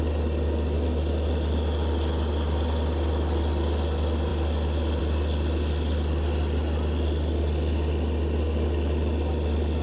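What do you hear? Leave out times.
Diesel locomotive engine running with a steady low drone and a faint regular throb.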